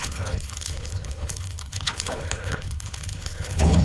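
Wood fire crackling and popping in a wood-burning sauna stove's firebox as logs are pushed in, over a steady low rumble. Just before the end the metal firebox door swings shut with a louder clunk.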